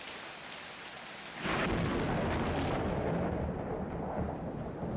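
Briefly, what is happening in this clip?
Steady rain falling.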